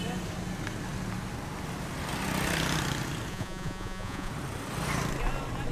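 Street traffic: motor vehicle engines running steadily, with one vehicle passing louder about three seconds in.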